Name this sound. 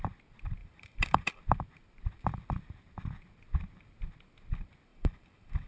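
footsteps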